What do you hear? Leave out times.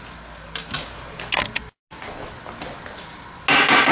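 Kasumi titanium chef's knife dicing an onion on a maple butcher-block board: several bursts of fast chopping strokes, the blade knocking on the wood.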